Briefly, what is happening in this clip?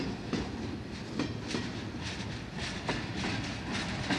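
Freight train's cars rolling past, steel wheels clacking over rail joints in a steady run of repeated clicks over the rolling rumble.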